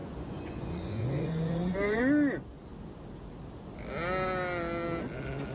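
Livestock bleating: two long, wavering calls, the first rising in pitch over about two seconds and the louder, the second about four seconds in.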